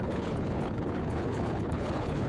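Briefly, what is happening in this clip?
Loud, steady wind rush on the microphone of a rider moving at speed on a Yamaha NMAX scooter.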